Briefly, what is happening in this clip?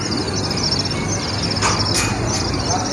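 Sewing machine running at a steady low hum as it topstitches fabric.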